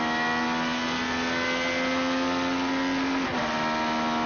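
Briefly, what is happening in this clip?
Ferrari 333SP's 4.0-litre naturally aspirated V12 racing engine at speed.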